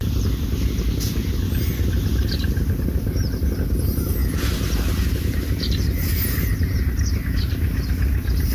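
Steady low rumble with faint, high bird chirps every couple of seconds.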